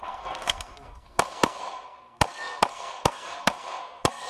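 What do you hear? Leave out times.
Semi-automatic pistol fired in rapid strings, many shots in quick pairs, with short gaps between strings, about thirty shots in all.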